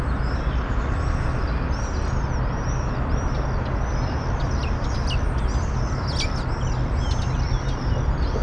Maribor, Piramida - a city awakes
half way up on Piramida hill, in the vineyard above the city. at this time, not so many distinct sound sources are present, except the birds, so it was possible to catch a kind of fundamental tone of the city's activity, at high amplification levels.
(SD702, 2xNT1a)